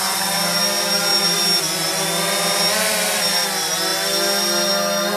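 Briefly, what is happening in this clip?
DJI Phantom quadcopter drone's propellers spinning up as it lifts off.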